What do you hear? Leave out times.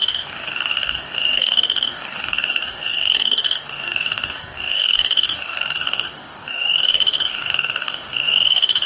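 A loud night chorus of frogs and tree frogs.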